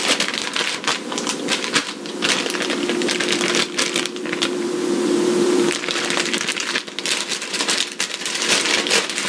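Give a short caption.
Knife slicing limes on a cutting board, with scattered light clicks.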